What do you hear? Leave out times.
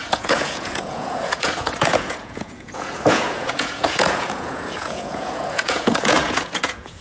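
Skateboard wheels rolling on asphalt, with sharp wooden clacks over and over as the tail is popped for ollies and the board lands back on the wheels.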